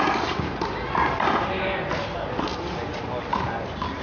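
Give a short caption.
A small rubber ball being hit by hand against a concrete wall and bouncing on the court during a rally, as sharp smacks at irregular intervals. Players' voices run underneath.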